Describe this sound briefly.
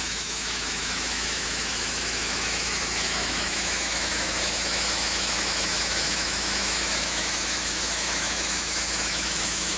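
Pressure washer's jet of water spraying and splashing on rock: a steady hiss, with a steady low hum underneath.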